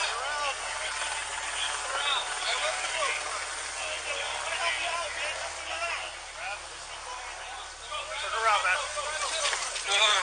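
Several voices talking and calling out, with a steady low hum beneath, recorded on a police body camera.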